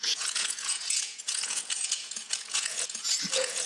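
Glass crunching and clinking, a dense run of sharp clicks beginning about a quarter second in, as a glass dish is crunched up.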